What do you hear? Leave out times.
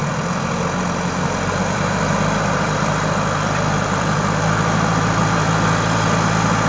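JCB 3DX Super backhoe loader's diesel engine running steadily while the front loader bucket works soil.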